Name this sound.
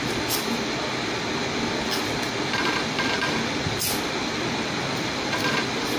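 paper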